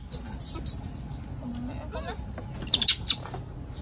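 Baby monkey giving short, very high-pitched squeaks in two bursts, the first about half a second in and the second around three seconds, with a wavering cry between them.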